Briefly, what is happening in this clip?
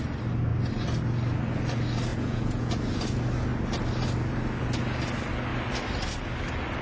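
Twin propeller engines of a flying boat, with spray hissing off its hull, running steadily as it skims across the water straight toward the listener.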